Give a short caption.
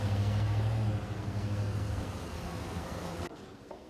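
A motorcade of SUVs and vans driving past one after another.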